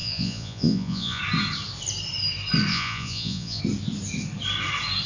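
Marker pen on a whiteboard, faint squeaks and strokes as letters are written, several short squeaks over the few seconds.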